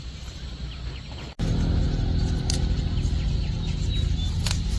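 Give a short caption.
Chili peppers being snapped off their plants by hand: scattered small snaps and leaf rustles over a steady high insect buzz.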